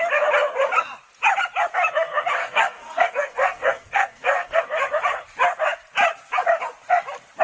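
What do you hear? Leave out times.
A pack of hunting dogs barking and yelping rapidly and without letup while they hold a wild boar at bay.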